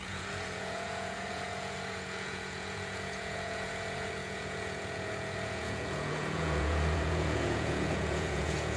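Reaim electric jigsaw with a fairly blunt blade cutting a curve through a wooden board. The motor speeds up just after the start, then runs steadily, with a deeper hum coming in about two-thirds of the way through.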